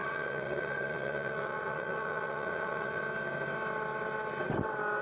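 Kubota BX sub-compact tractor's three-cylinder diesel engine running steadily, with a steady high whine over it and a single short knock about four and a half seconds in.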